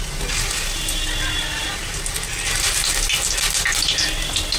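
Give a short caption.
Lumps of bottle gourd and gram flour batter frying in hot mustard oil in a kadhai, with a steady sizzle and sharp crackles.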